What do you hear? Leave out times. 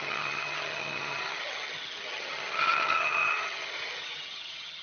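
Corded jigsaw cutting through a pine board.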